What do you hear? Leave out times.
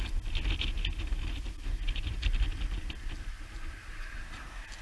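Wind buffeting the microphone as a loud, uneven low rumble.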